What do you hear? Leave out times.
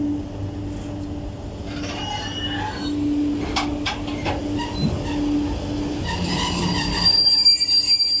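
Twin VR Class Sr1 electric locomotives rolling slowly past, with a steady hum and a few clanks.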